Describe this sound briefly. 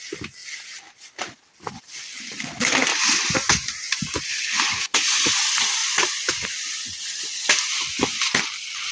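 Leaves and twigs of thick undergrowth rustling and crackling as a person pulls at plants and tramples through the brush, with many irregular small snaps.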